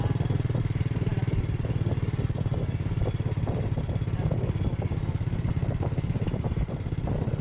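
Motorcycle engine running steadily while under way, heard from aboard the vehicle, with some rattling over the road.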